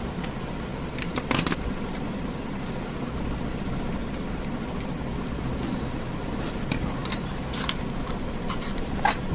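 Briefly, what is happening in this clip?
Scattered clicks, scrapes and light knocks of a screwdriver and plastic socket-box parts being handled and fitted together.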